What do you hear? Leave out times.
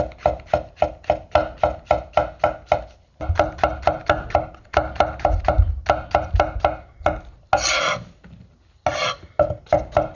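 Chef's knife slicing fresh shiitake mushrooms thinly on a wooden cutting board.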